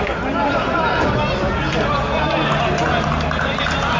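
Players' voices on the pitch shouting and calling out, overlapping and indistinct, with a few short sharp knocks after about three and a half seconds.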